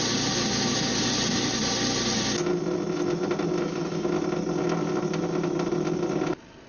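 Kitchen garbage disposal running with the tap on: a steady motor hum under loud rushing water. It cuts off about two and a half seconds in and gives way to water dripping, faint drips over a steady hum, which stops suddenly near the end.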